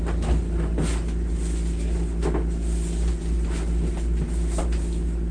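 Steady low hum, with a few soft knocks and rubbing sounds from hands massaging a leg on a vinyl massage table.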